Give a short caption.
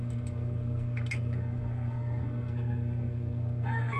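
Scattered small clicks and taps of a camera lens being handled and turned in the hands, over a steady low hum.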